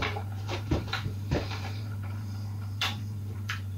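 Crunching on a Takis Queso Volcano rolled tortilla chip: several short, irregular crisp crunches, bunched in the first two seconds and again about three seconds in, over a steady low electrical hum.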